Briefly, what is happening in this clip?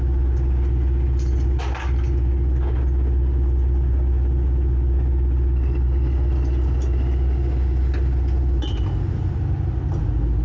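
A boat engine running steadily with a deep hum and a few sharp knocks.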